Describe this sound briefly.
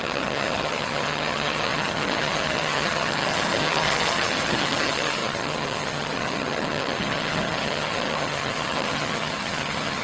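Small waves washing onto a sandy beach and around limestone rocks: a steady surf wash, with some wind.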